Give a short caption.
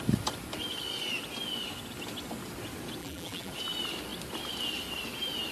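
Newly hatched chickens peeping.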